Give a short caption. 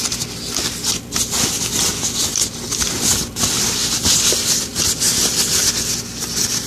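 Plastic packaging crinkling as parts are unwrapped and lifted out of a foam-packed cardboard box.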